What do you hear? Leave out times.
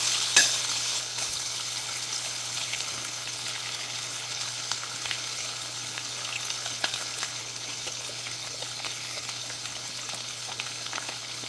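Sliced pork sizzling as it fries in a nonstick frying pan, stirred and turned with wooden chopsticks, with a couple of sharp clicks against the pan.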